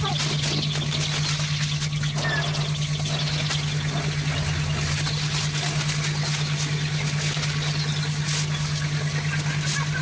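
A steady low hum with a slight regular pulsing in loudness, under faint rustles and light taps of paper being handled on a wooden board.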